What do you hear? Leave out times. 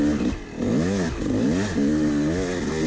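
Yamaha YZ250 two-stroke dirt bike engine revving up and down over and over as it is ridden on a rough trail, with frequent knocks and rattles from the bike over the bumps.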